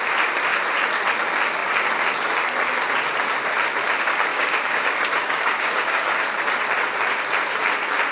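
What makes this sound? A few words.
applause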